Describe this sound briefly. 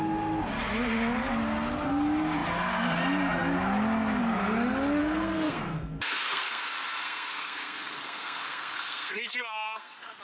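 A drift car's engine heard from inside the cabin, revving up and down in quick swings with tyre noise as the car slides through a drift.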